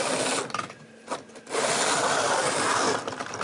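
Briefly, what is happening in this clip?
Tri-ang or Lima model trains running on sectional track.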